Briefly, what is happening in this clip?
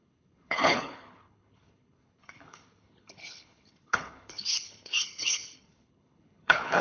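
Ceramic plates knocking and clattering on a table.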